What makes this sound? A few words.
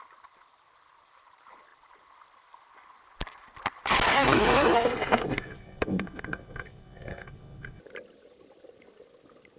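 water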